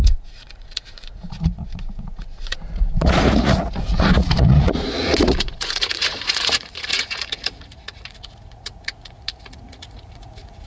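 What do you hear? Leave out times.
Foil packaging bags crinkling and rustling in stretches as a prismatic LiFePO4 battery cell is unwrapped and handled, with scattered sharp clicks between them.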